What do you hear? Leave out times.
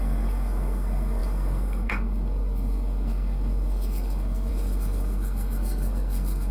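Manual toothbrush scrubbing teeth in quick back-and-forth strokes, over a steady low hum.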